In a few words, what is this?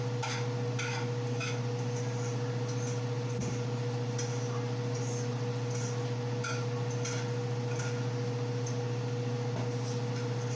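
cooking pot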